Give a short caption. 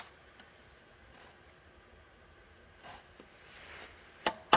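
A steel hand tool working the lip of a cast transmission cover.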